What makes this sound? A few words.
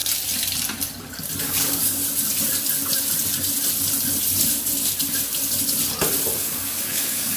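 running water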